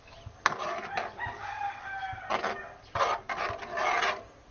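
Metal spoon scraping and stirring ground pork in sauce around an aluminium wok, in several rough scrapes with a sharp clink of spoon on pan about a second in and again near the end.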